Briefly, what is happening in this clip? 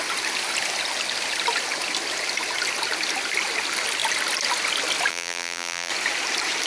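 Steady rush of running water from a nearby stream, with a few faint clicks and ticks over it.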